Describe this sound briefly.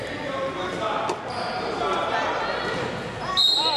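Basketball game sounds in an echoing gym: a ball bouncing on the hardwood court under continuous talking and shouting from players and onlookers.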